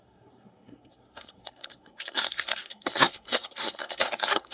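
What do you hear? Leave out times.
Plastic packaging crinkling and crunching as it is handled, in two bouts of rapid, irregular rustles.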